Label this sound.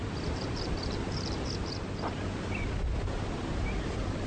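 birds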